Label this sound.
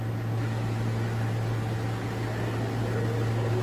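subway train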